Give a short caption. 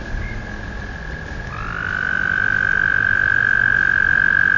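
A frog trilling.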